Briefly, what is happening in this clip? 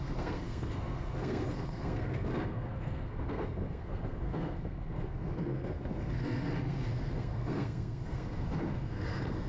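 A JR E235 series electric train running at speed between stations, heard from inside.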